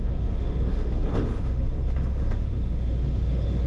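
Bulldozer's diesel engine running steadily, heard from inside the cab as a loud, low, continuous drone.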